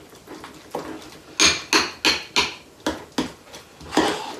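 A spoon clinking against a ceramic bowl while stirring and mashing potato salad: a run of sharp clinks, about three a second, through the middle, then a short scrape near the end.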